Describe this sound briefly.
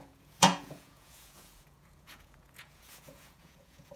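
Irregular metallic clinks and knocks of steel parts being handled and bolted together by hand: a plough-blade foot bracket, bolts and nuts tapping against the painted steel blade.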